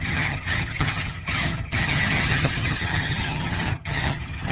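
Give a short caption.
Radio-controlled toy car running, its motor and gears whirring steadily with a few brief cut-outs.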